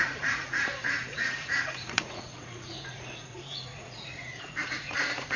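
A bird calling in a quick series of short, repeated notes, about three a second: one run at the start and another near the end.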